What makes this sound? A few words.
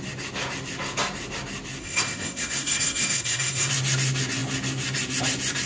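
sandpaper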